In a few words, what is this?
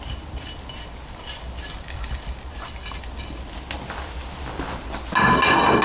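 cookware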